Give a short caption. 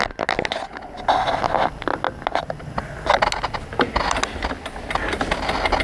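Close handling noise on an action camera: irregular scrapes, rustles and sharp clicks.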